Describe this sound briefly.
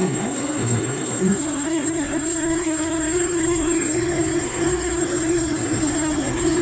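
Quadcopter's electric motors and propellers droning loudly and steadily, heard from the camera on board the drone, with a thin high whine above the drone and small shifts in pitch.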